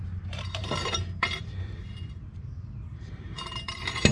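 Light metallic clinks and rattles of small hardware handled by hand (a mower-blade bolt, metal spacers and the brush cap of an anti-seize jar), in a few short clusters, with a sharper knock near the end.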